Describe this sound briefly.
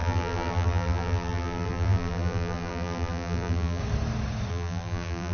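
Komatsu D31P crawler bulldozer working, its diesel engine running steadily under dense, rapid metallic clanking from the tracks.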